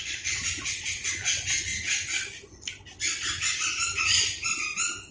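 A parrot chattering in rapid high chirps, pausing briefly about halfway, then a few squawking calls that fall in pitch near the end.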